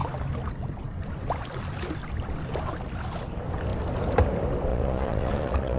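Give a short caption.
Kayak paddle strokes dipping and splashing in calm water.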